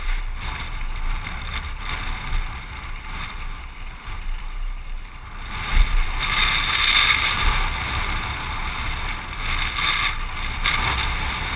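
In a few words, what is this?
mountain bike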